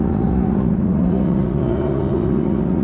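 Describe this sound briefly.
Nissan 370Z's V6 engine heard from inside the cabin through an aftermarket exhaust, running steadily while driving.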